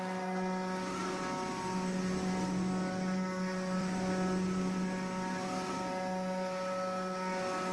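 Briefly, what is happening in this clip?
5-axis CNC milling center running, a steady droning hum with a constant pitch that does not change throughout.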